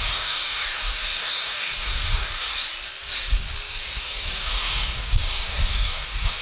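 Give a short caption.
Corded angle grinder cutting through the welded steel rods of a cattle panel: a loud, steady, high-pitched grinding over the motor's whine.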